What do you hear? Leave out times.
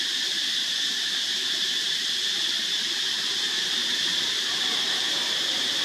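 Steady insect chorus, a continuous high-pitched drone that does not change, with a few faint short squeals from young long-tailed macaques.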